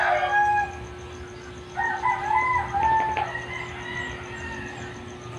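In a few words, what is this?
rooster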